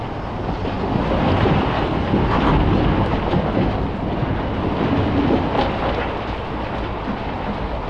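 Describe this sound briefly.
Rocks sliding and tumbling out of a Volvo FH 540 dump truck's raised tipper body: a continuous rumbling clatter with heavier knocks now and then as large rocks drop onto the pile. The truck's engine runs underneath as a low steady hum.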